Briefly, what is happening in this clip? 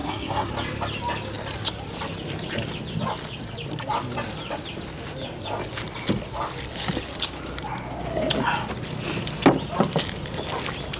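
Chickens.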